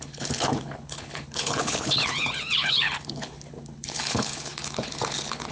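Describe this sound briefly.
Clear plastic shrink-wrap crinkling and crackling irregularly as it is tugged and peeled off a spiral-bound notebook.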